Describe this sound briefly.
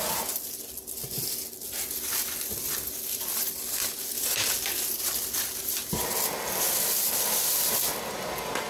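Crinkling and rustling of plastic food-prep gloves and a disposable aluminium foil pan as a rice paper salad is tossed by hand, with scattered light clicks.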